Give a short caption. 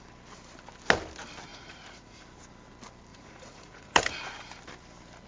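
Rock being struck and broken with a heavy long-handled hand tool.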